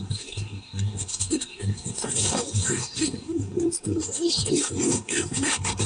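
Paper being handled and pressed flat on a tabletop, with soft rustles and small taps, over a low hum that pulses about four times a second.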